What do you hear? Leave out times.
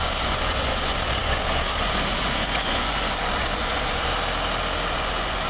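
John Deere 6410 tractor's four-cylinder turbo diesel engine running steadily as the tractor drives around in a circle.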